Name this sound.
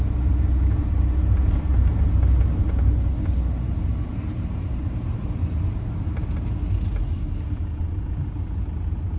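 vehicle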